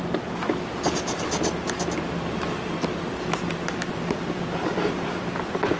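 A few faint, sharp clicks and small taps, as a computer mouse is clicked to step through screen test patterns. The sharpest click comes about five and a half seconds in, and a faint low steady hum runs underneath.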